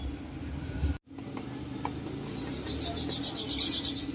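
A sandwich grilling on a flat steel griddle at a street-food cart, over a steady low hum. A fast, evenly pulsed, high-pitched chirring comes in halfway through. The sound drops out briefly about a second in.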